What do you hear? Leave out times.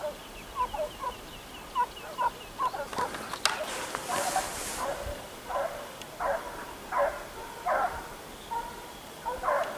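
Distant hunting hounds baying on a hare's scent trail.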